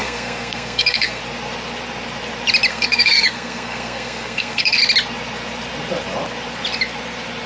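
Rapid high-pitched chirps in three short quick runs, about a second, three seconds and five seconds in, with a fainter one near the end, over a faint steady hum.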